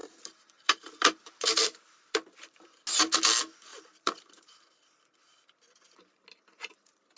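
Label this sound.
cordless drill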